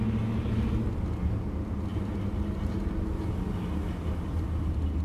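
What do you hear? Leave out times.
1987 Pontiac Firebird Trans Am's 5.7-litre TPI V8, heard from inside the cabin.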